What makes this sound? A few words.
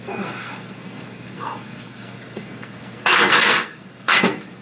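dumbbells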